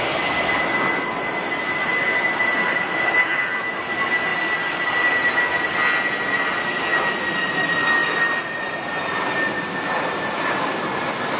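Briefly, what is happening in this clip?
Jet airliner engines running: a loud, steady roar with a high whine that slowly falls in pitch.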